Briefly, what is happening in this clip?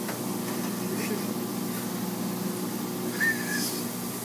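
Food frying in a pan on a gas stove: a steady sizzling hiss.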